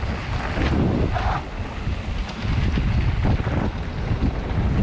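Wind buffeting an action camera's microphone while riding a mountain bike on a trail, a loud low rumble, with scattered knocks and rattles from the bike over rough ground.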